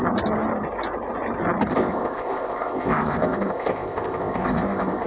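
Rain falling on the roof and windshield of a Mitsubishi L300 van, heard from inside the cab, with the van's engine running underneath as it is manoeuvred into a parking spot.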